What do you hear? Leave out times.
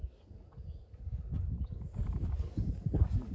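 Wind rumbling on the microphone outdoors, with a few faint bird chirps.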